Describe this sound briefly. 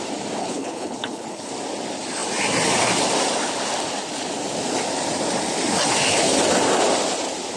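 Rough surf breaking and washing over shoreline rocks, a steady rush that swells with each wave.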